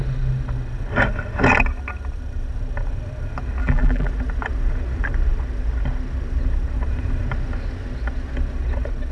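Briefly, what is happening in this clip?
Airflow buffeting the microphone of a pole-held action camera in paraglider flight: a steady low wind rumble.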